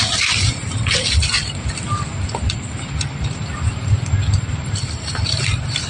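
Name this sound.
leaves rustling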